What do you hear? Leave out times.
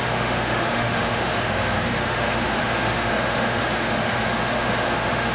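A boat's engine machinery idling: a steady drone with several held hum tones.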